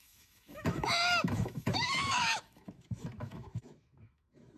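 A dairy goat kid held still for disbudding, screaming in two loud drawn-out bleats, one about a second in and another just after two seconds in, followed by fainter sounds.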